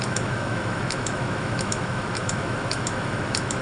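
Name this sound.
equipment hum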